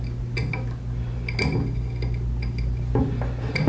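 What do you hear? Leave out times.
Small metallic clicks and rattles of crimped wire terminals and a screw being handled inside a metal condolet housing.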